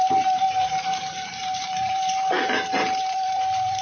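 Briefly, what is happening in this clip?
A steady high tone of unknown source runs throughout.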